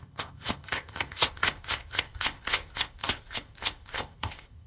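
A deck of tarot cards being shuffled by hand: a quick, irregular run of light flicking and slapping clicks, about five or six a second, that stops shortly before the end.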